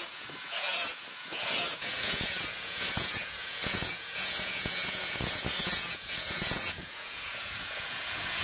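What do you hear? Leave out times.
Handheld angle grinder with an abrasive disc grinding rust off a steel knife blade: a steady motor whine under the grinding hiss of the disc on the metal.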